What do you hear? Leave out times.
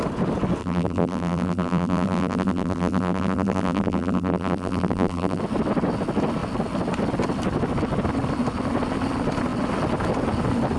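Wind buffeting the microphone of a bicycle-mounted action camera at around 20 to 27 km/h, over a steady rumble of tyres and small rattles from riding a bumpy dirt forest track.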